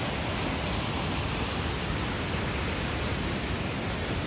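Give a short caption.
Water released from Takizawa Dam gushing out of its outlet and crashing into the pool below: a loud, steady rush.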